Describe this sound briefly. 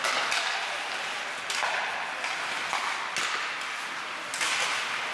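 Ice hockey play: hockey sticks clacking sharply against the puck and each other, several separate strikes, over a steady hiss of skate blades scraping the ice.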